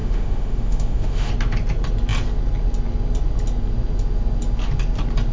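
Computer keyboard keystrokes, scattered irregular clicks, over a steady low electrical hum.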